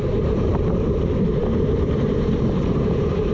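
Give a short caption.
Steady wind rushing over the microphone of a camera mounted on a mountain bike rolling fast along a dirt singletrack, mixed with the rumble of the tyres on the trail.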